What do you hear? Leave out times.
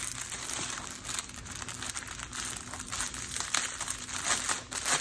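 Crinkly wrapping around a bundle of diamond painting drill bags, crackling irregularly as it is handled and pulled open by hand.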